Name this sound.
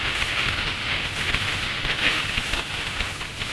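fire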